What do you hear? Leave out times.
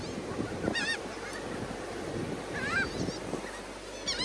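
A flock of gulls calling.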